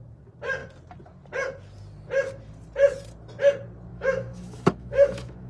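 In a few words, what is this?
dog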